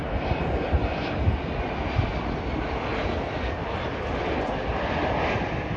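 Jet engines of a Boeing 737 airliner running as it rolls along the runway: a steady distant rush with a faint high whine, swelling slightly about two-thirds of the way through.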